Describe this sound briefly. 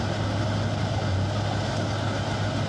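Giant V452T HD compact wheel loader's diesel engine running steadily under load, driving a hydraulic Tokvam front-mounted snow blower that is cutting into a snow pile and throwing snow.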